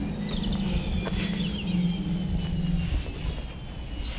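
Small birds chirping over outdoor background noise, with a low steady hum that stops about three seconds in.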